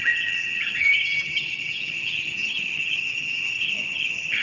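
Steady high-pitched insect drone, with a few short bird chirps over it, one about a second in.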